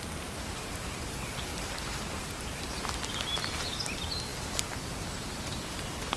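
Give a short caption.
Shoes stomping through a bed of pansies: soft rustling of leaves and stems and a few light ticks over a steady outdoor hiss.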